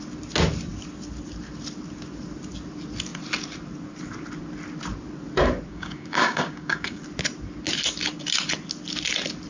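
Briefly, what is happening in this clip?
Hands handling slime and small clear plastic slime tubs: scattered clicks, rustles and squishes in irregular clusters.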